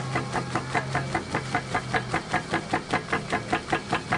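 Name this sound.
pounding machine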